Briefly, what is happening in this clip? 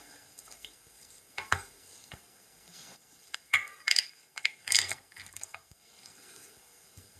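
Wooden spoon stirring in a small stainless steel saucepan of warm cream, with scattered light taps against the pan.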